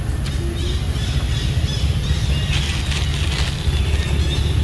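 Outdoor ambience: a steady low rumble with faint, short, high bird chirps in the middle.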